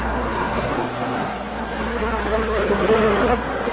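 Honeybees buzzing in the hive: a steady, fairly quiet buzzing hum.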